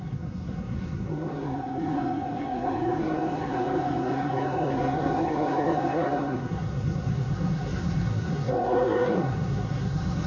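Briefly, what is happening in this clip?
Norfolk Southern GE ES44AC diesel locomotive leading a freight train, its engine rumble growing louder as it approaches and passes. The chime horn of several notes sounds a long blast.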